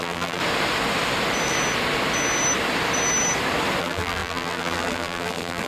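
Steady rushing railway station noise as a distant ICE T high-speed electric train pulls away, with three short high-pitched chirps about one and a half to three and a half seconds in.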